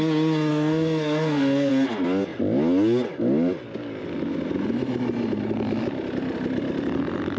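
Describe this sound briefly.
Dirt bike engine revving up and down under load while climbing a steep hill.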